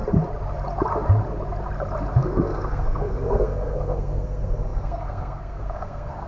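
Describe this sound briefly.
Swimming pool heard underwater through an action camera's microphone: a steady low rumble with continual bubbling and gurgling from swimmers' strokes and kicks, all muffled.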